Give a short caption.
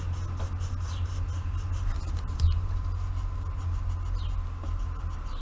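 Coloured pencil scratching across paper as outline strokes are drawn, over a steady low hum.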